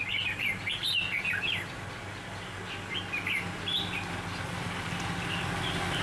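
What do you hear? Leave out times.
Red-whiskered bulbuls singing and calling in short, scattered bursts of chirpy phrases.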